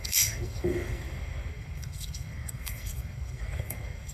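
Small parts and tools being handled on a workbench: one sharp click about a third of a second in, then a few light clicks and taps as a roll of electrical tape is picked up.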